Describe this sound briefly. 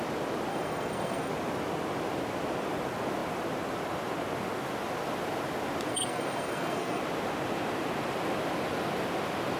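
Ocean surf breaking and washing up a sandy beach: a steady, unbroken rush of waves.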